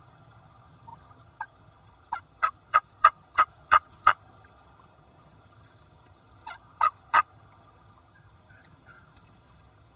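Turkey calling a series of short, sharp yelps: a faint first note, seven loud ones about a third of a second apart, then after a pause three more.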